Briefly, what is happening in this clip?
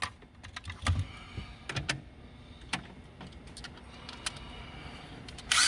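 Handheld cordless drill/driver fastening a car's rear body control module, with clicks and knocks from parts being handled.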